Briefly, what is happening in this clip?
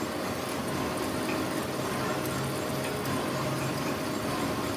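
Metal lathe running with a steel compressor crankshaft spinning between its chuck and tailstock: a steady mechanical noise with a faint steady tone.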